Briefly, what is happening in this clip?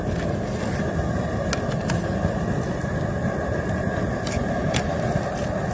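Outdoor propane burner running under a boiling stockpot, giving a steady low rushing noise, with a few faint clicks.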